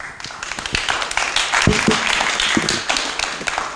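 Small audience applauding, the clapping building up over the first second and thinning out near the end, with a couple of low thuds about two seconds in.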